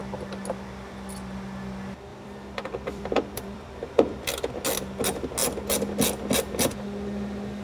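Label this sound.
ratchet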